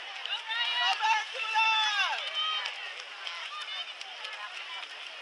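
Poolside spectators shouting encouragement in high-pitched voices, with long falling calls loudest from about a half to two and a half seconds in, over steady crowd noise.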